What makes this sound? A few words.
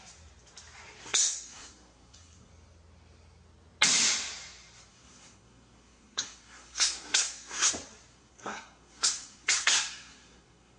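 crossbow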